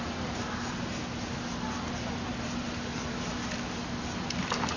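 Aerosol spray-paint can hissing in short bursts as paint is sprayed over a paper mask, against a steady low hum.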